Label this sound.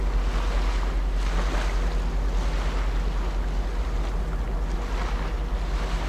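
cruise ship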